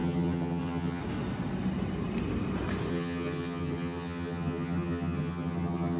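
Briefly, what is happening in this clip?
Steady low rumbling hum of an indoor aquarium hall's background noise.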